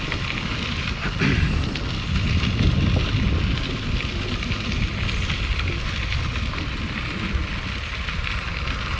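Bicycle tyres rolling over a gravel trail: a steady, gritty noise made of many small ticks, with wind rumbling on the microphone.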